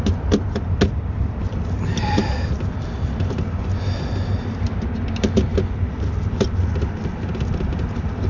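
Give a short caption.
Steady low machinery rumble, with scattered small clicks and rustles as gloved hands handle wires and terminals in a rooftop HVAC unit's electrical control panel.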